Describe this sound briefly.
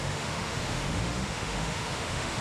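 A flooded beck rushing over rocks, with wind on the microphone, and a trials motorcycle engine revving up and down as the bike is ridden up through the water.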